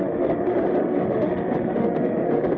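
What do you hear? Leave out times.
R32 subway car running through a tunnel, heard from inside the front car: a loud, steady noise of wheels on rail and running gear.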